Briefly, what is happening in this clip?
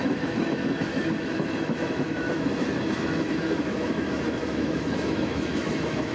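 Loaded freight cars of a CN manifest train, mostly tank cars with a coil car, rolling steadily past close by. The steel wheels on the rails make a continuous loud rumble, with rapid clicking over the rail joints and a faint steady ringing whine from the wheels.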